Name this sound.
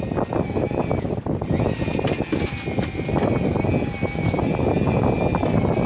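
boat engine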